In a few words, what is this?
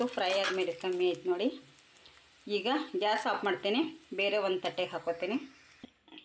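frying food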